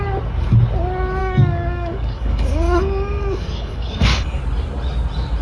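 A calico cat meows three times, the middle meow the longest. A single sharp click follows a second later.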